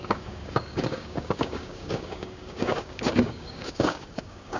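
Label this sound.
footsteps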